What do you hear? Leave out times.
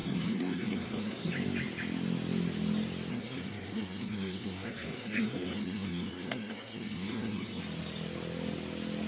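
Steady high-pitched drone of insects, with an uneven lower sound underneath.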